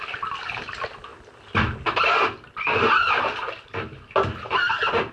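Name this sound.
water splashing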